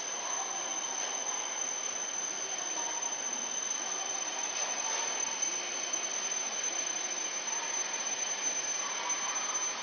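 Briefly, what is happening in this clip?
E7-series Shinkansen train pulling slowly into a station platform in heavy rain.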